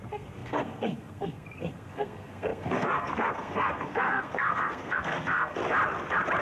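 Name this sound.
chimpanzee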